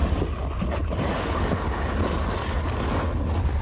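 Wind buffeting the microphone with a steady low rumble, with rustling and brushing of large pumpkin leaves as the vines are handled.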